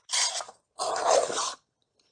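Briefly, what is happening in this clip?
Metal spatula stirring chunks of bottle gourd in a steel bowl, scraping and clinking against the metal as the wet pieces shift, in about six separate bouts.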